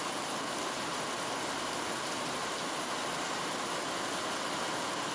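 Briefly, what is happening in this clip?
Heavy rain pouring down, splashing into a brim-full plastic water drum and onto the surrounding plants as a dense, steady hiss.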